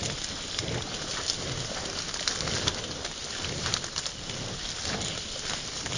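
Wild birds calling and singing in many short chirps, mixed with soft low notes that may be cooing.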